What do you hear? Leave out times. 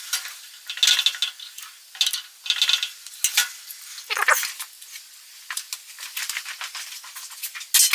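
Small metal tools and parts handled at a drill press: scattered light clinks and clicks as a bit is fitted into the chuck and the part sits in the vise.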